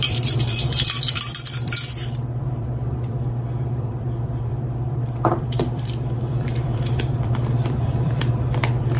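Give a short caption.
Stainless-steel measuring spoons on a ring jangling and clinking against a ceramic bowl and spice jars.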